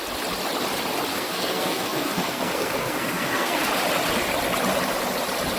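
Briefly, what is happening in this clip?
Shallow river water running and rippling over rocks and a sandstone bed, a steady rushing flow.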